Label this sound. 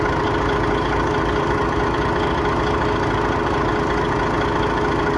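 truck engine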